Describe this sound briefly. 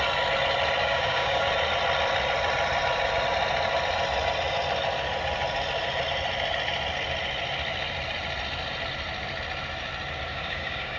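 Sound-decoder diesel engine sound from O scale Atlas GP7 model locomotives: an EMD diesel prime mover running steadily through the locomotives' speakers.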